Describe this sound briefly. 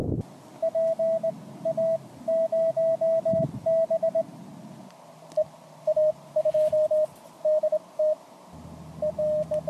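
Morse code (CW) from a Mountain Topper MTR-3B portable HF transceiver during a contact: a single beep tone keyed on and off in dots and dashes over a faint hiss of band noise.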